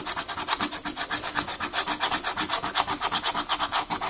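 A scratcher coin scraping the coating off a paper lottery scratchcard in rapid, even back-and-forth strokes.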